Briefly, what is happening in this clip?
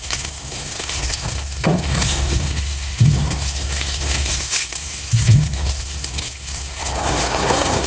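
Chicken pieces sizzling in a wire grill basket on top of a hot wood-burning tent stove.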